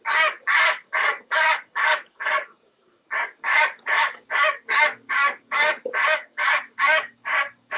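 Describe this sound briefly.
Jackdaw distress calls.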